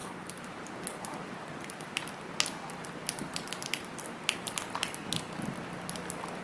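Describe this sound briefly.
Wood campfire crackling faintly.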